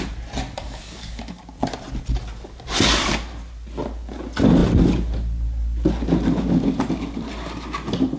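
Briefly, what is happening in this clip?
A cardboard case being cut and torn open by hand and its boxes pulled out: irregular bursts of scraping, tearing and rustling cardboard with sharp knocks.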